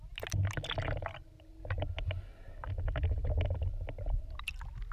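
Muffled underwater noise picked up by an action camera in its waterproof housing: a steady low rumble with quick runs of clicks and crackles, like moving water and bubbles against the case.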